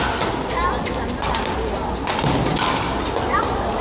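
Badminton rally: several sharp racket strikes on the shuttlecock, the loudest about three seconds in, with short squeaks of court shoes on the mat between them.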